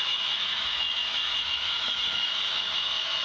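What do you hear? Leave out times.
OO gauge model trains running on the layout: a steady high whine and hiss, with an uneven low rumble that comes and goes.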